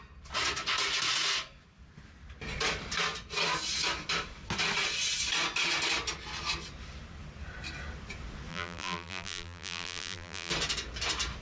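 Metal stovepipe sections of a camp wood stove being handled and pushed together, in a series of short scrapes and rubs with light metallic clatter.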